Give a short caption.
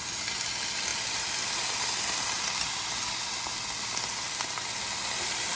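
Marinated pork skewers sizzling steadily on the hot grill grate of a Ninja Foodi indoor grill, with a few light clicks of metal tongs moving them.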